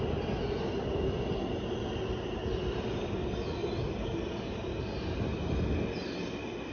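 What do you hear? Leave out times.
New York City Subway R160 train running on the track, with a steady rumble of wheels on rail.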